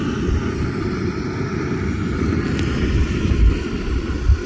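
Canister gas camp stove burning under a pot of water, a steady hissing roar.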